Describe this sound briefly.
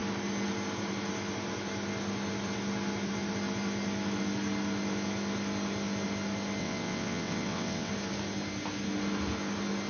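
Samsung WF80 front-loading washing machine running mid-cycle, its drum spinning with a steady motor hum and whine.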